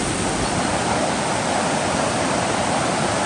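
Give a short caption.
A swollen, fast-flowing river rushing over rocks, a steady rushing of water.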